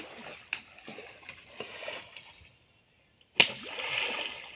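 Water splashing, then after a short gap a sharp slap on the water about three and a half seconds in, followed by about a second of spray: a person jumping from a rock into a river.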